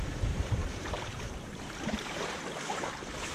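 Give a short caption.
Small waves washing at the water's edge.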